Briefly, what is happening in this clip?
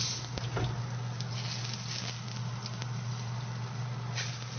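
Salsa-dipped pambazo bread rolls frying in hot oil in a large pan.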